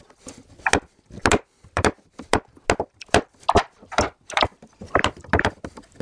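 Wooden mallet striking a chisel, chopping out the waste between hand-cut finger joints in a wooden board: a steady run of sharp knocks, about two a second.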